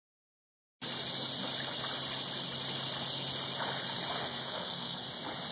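Silence for about a second, then a steady high hiss of open-air lake ambience with faint splashing of water from a swimmer.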